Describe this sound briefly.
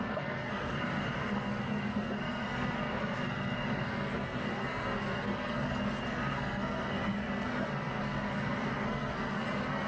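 Kintetsu 9020 series electric train running at speed, heard from inside the car: a steady rumble of wheels and running gear with a faint steady high whine over it.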